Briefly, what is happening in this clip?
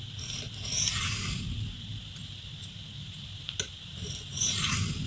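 A knife's 9Cr18MoV steel blade stroked across a diamond sharpening plate.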